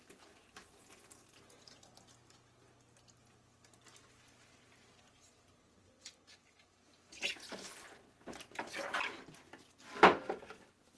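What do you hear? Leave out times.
Salted napa cabbage being squeezed by gloved hands: wet squishing and crunching of the leaves, with brine dripping.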